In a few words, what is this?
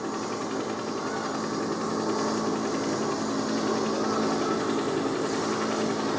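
mechanical roar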